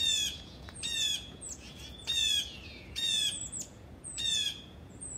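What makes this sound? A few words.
blue jay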